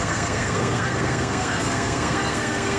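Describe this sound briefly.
BNSF diesel freight locomotives running with a steady low engine drone.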